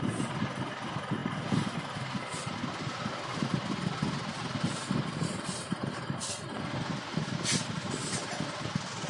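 Domestic cat purring steadily, a continuous low rumble, while her kittens nurse. A few faint short clicks or rustles come over it.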